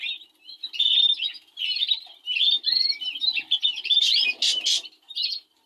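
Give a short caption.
Several budgerigars chirping and warbling in a cage.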